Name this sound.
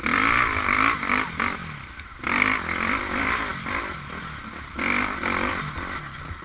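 dirt bike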